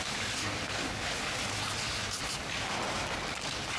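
Crowd noise from spectators in a large sports hall: a steady hubbub with a few short, sharp sounds around the middle.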